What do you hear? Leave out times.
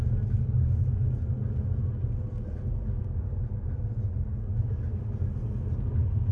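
Car driving on a snow-covered road, heard from inside the cabin: a steady low rumble of tyres and engine.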